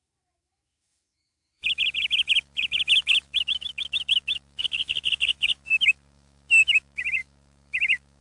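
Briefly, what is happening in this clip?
Sparrows giving rapid, shrill alarm chirps in quick runs of several notes, the birds' scolding at a cat.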